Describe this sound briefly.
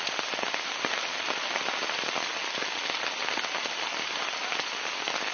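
Heavy tropical downpour: a steady hiss of rain on the ground, leaves and clay-tile roofs, with water splashing down off the eaves.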